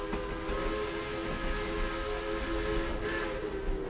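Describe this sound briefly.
Steam locomotive's chime whistle blowing one long, loud chord of several notes.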